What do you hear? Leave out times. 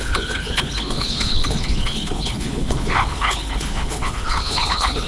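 Birds chirping over a steady outdoor ambience, with a dog panting.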